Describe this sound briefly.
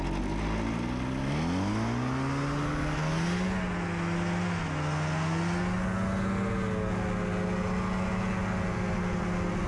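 Rotax 503 two-stroke twin engine and propeller of a powered parachute throttling up.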